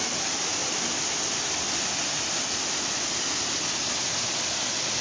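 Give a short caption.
Mountain creek rushing steadily over boulders and down a small rocky cascade.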